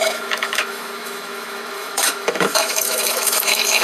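Metal dental hand instruments being handled at a counter: a few light clicks and one sharp clack about two seconds in, over a faint steady hum.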